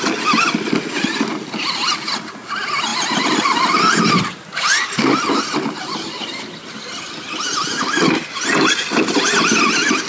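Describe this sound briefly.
Traxxas Slash VXL RC truck's brushless electric motor and drivetrain whining in repeated spells, the pitch rising and falling with the throttle. Several sharp knocks break in.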